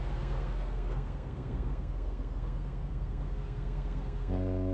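Pilot boat under way alongside a large ship: its engines running with a loud rush of water and wind. About four and a half seconds in, a steady droning hum of several pitches sets in and holds.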